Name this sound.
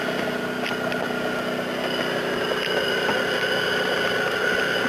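machine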